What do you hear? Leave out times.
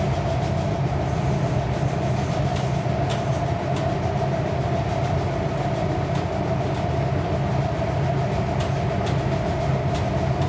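Passenger train carriage interior while running: a steady low rumble and hum, with a few faint clicks here and there.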